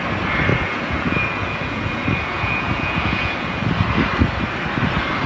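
Business jet on approach to land, heard as a steady rumble of engine noise with a faint high whine in the middle.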